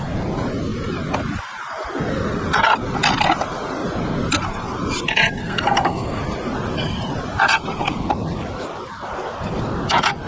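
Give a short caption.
Hard objects being handled: about ten sharp clinks and knocks at uneven intervals over a steady background hiss.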